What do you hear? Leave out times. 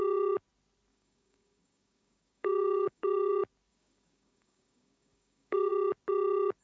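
Simulated call sounds of a British GPO 725 payphone.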